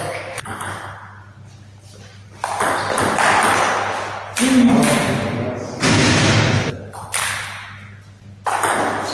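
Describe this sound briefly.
Table tennis rallies: the ball clicking back and forth off the bats and the table in quick runs of hits. People's voices come in between points.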